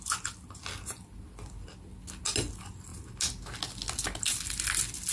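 Crisp deep-fried pork-knuckle skin crackling and clicking in scattered bursts as it is pulled apart by hand, the sharpest crack about two and a half seconds in, over a low steady hum.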